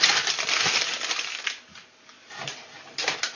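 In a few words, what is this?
plastic wrapping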